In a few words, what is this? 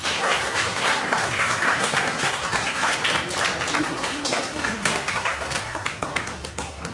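applause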